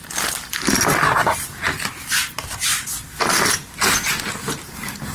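A small plastic bag of screws and fittings crinkling as it is handled, with cardboard packaging rustling and scraping; irregular bursts of handling noise.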